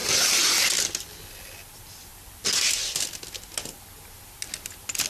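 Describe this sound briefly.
Model railway locomotive running along the track and ramming its wagons.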